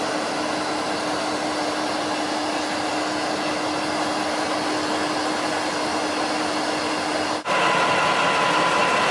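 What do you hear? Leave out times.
Diesel locomotive DF.2010 running steadily close by, a loud mechanical drone with a steady hum.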